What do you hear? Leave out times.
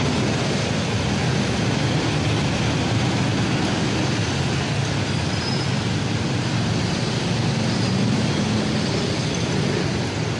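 Steady road traffic: engines of cars, pickups, motorcycles and buses running in slow, congested city traffic.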